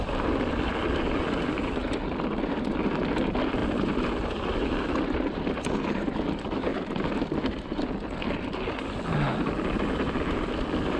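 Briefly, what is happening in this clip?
Mountain bike riding a rough dirt trail: a continuous rush of tyre noise over the trail surface, with frequent knocks and rattles from the bike over bumps and stones.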